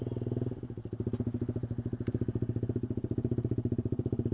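Honda CB150R single-cylinder motorcycle engine running at low revs while the bike is ridden at walking pace, with a steady rapid firing pulse. The engine eases off briefly a little under a second in, then picks up again.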